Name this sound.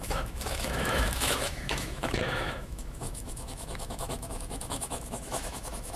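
pencil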